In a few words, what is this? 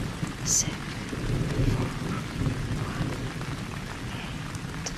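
rain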